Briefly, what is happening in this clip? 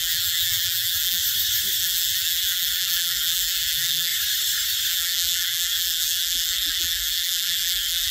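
Steady high-pitched hiss of a forest insect chorus, unchanging throughout.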